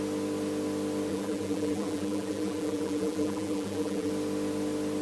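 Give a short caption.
Aquarium air pump running, a steady electric hum with a faint hiss behind it.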